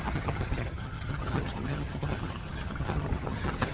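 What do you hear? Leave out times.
Mountain bike descending a rough enduro trail at speed: tyres rolling over dirt and rocks, and the bike rattling with a constant run of small knocks and clatters.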